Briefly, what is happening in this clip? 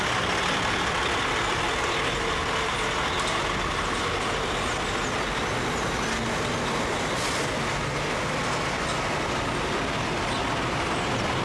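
Diesel semi trucks hauling sugarcane trailers drive through the mill yard over a loud, steady industrial din.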